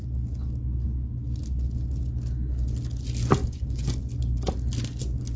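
A tangled beaded necklace being worked loose by hand: the beads click and rattle against one another in scattered light clicks that come more often from about one and a half seconds in.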